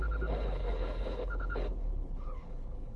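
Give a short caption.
Car cabin interior as the car is driven slowly and pulls into a parking space: engine and road rumble, with the engine pitch rising and falling.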